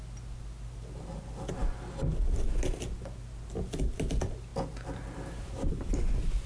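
A knife cutting and scraping into a pumpkin's rind and flesh during carving, in three short bursts of crisp clicks and scrapes, about one and a half, three and a half and five and a half seconds in.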